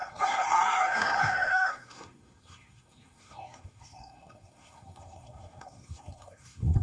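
A rooster crowing once, a single long call of about two seconds that falls slightly at the end. It is followed by a run of faint short calls repeating about once every half second, and a few low thumps near the end.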